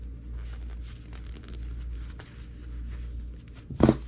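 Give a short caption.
Canvas fabric rustling with faint small clicks as bolts and washers are worked through it by hand, over a steady low hum.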